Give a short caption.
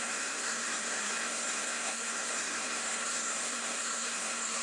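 Electric mixer grinder running steadily at one unchanging pitch, grinding ginger and garlic with a little water into a paste.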